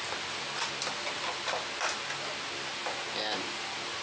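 Plastic clicks and knocks as a foam soap bottle is pushed and twisted onto a pressure washer's spray gun: a handful of sharp clicks, the loudest about two seconds in.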